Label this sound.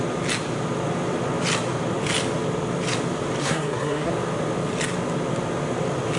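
spatula scraping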